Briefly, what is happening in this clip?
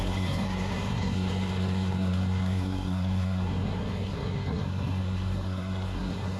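Kubota riding garden tractor's engine running steadily as it is driven.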